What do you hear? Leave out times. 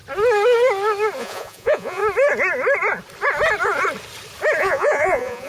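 Alaskan Malamute singing in a string of about five drawn-out, wavering calls, the pitch sliding up and down within each one.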